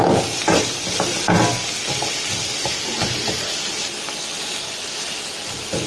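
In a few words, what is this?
frying pan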